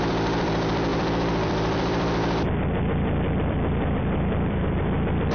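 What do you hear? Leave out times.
Slowed-down sound of a Husqvarna two-stroke chainsaw running.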